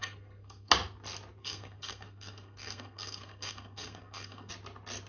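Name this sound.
ratchet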